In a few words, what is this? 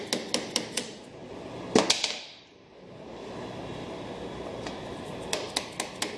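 hammer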